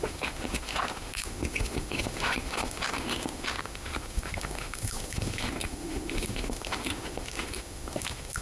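Close-miked chewing of crema volteada, a caramel custard flan, eaten off a metal fork, with many small irregular mouth clicks.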